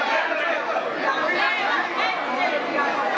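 Crowd chatter: many people talking over one another at once, no single voice standing out.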